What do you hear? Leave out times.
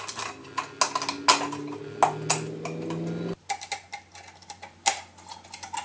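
Irregular sharp clicks and light taps as the Triumph Speed Triple's round headlight is handled and seated on its mounting bracket.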